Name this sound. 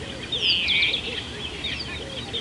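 birds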